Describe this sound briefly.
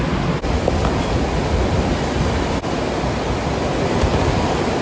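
Heavy rain falling as a steady, even hiss.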